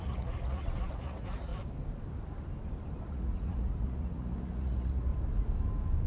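Duck quacking in a quick run of repeated calls that cut off abruptly about two seconds in, followed by a low steady rumble.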